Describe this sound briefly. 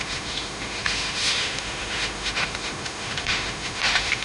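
Plastic plates of a ribbon-bound magic wallet (a Jacob's ladder toy) being handled and taken apart: irregular clicking, tapping and rustling, with a few sharper plastic clacks.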